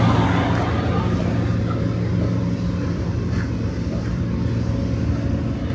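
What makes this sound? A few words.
road traffic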